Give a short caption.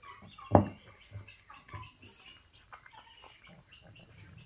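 Young monkeys moving about a bowl on a wooden floor: a few sharp knocks.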